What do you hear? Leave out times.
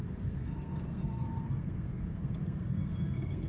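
Steady low rumble of a parked Boeing 787-9 airliner cabin's background noise, with a few faint clicks.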